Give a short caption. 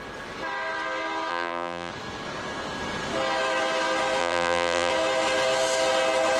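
BNSF diesel freight locomotive's air horn sounding a series of blasts as the train approaches, growing louder.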